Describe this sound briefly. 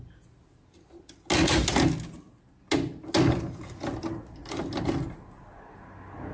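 Hard plastic clacks and knocks of a Canon Pixma G3411 inkjet printer being handled, its scanner unit lifted open to reach the cartridge carriage. The knocks come in several short clusters with quiet gaps between.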